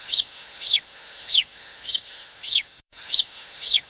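A bird chirping over and over, a short falling note about every 0.6 seconds, over a steady background hiss. It cuts out for a moment about three seconds in, then carries on.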